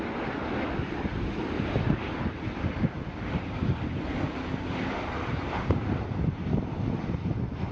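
Southwest Boeing 737 on final approach with gear down, its CFM56 jet engines giving a loud, steady rushing noise overhead.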